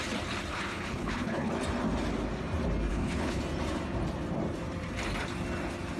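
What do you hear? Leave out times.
Hydraulic scrap-handling machinery (excavator with a grapple and a scrap-metal container shear) running with a steady hum, broken by loud clanks and crashes as scrap metal is dropped into the shear's hopper.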